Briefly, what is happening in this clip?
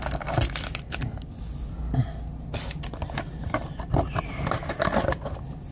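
A cardboard trading-card box is being opened and its foil-wrapped pack slid out: cardboard flaps tearing and scraping, with the foil wrapper crinkling. Irregular sharp crackles and snaps are heard.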